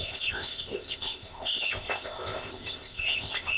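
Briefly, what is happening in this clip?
Sooty-headed bulbul singing continuously: a rapid, varied string of short, sharp chirps and whistled notes. A faint steady high tone runs underneath.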